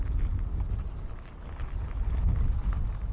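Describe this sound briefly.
Wind on the microphone with a steady low rumble from moving along a gravel road, and a few faint small ticks.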